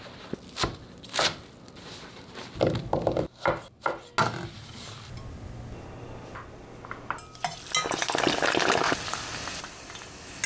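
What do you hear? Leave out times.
Food-prep sounds: scattered sharp knocks and clicks of hands, utensils and a glass bowl.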